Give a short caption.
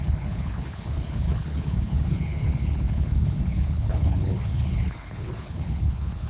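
Steady high-pitched insect chorus, with a low rumble underneath and faint short chirps now and then.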